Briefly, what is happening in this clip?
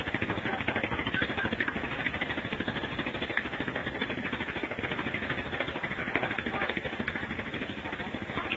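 Diesel engine of a KATO tracked excavator running steadily under load as the machine is worked onto a barge.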